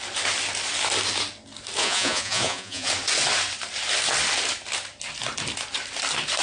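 Plastic crinkling in irregular bursts with short pauses, as the small sealed plastic bags of diamond-painting drills are handled.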